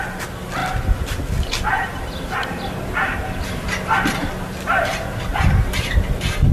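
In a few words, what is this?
dog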